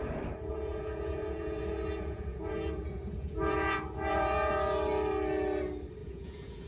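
A CSX freight diesel locomotive's multi-chime air horn sounds four blasts, long, long, short, long: the pattern sounded for a grade crossing, with the last blast the loudest as the locomotive draws close. After the horn stops, the low rumble of the locomotives and the rolling freight cars carries on.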